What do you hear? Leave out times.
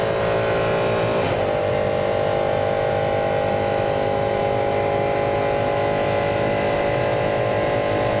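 LMP3 prototype's Nissan V8 heard from the cockpit.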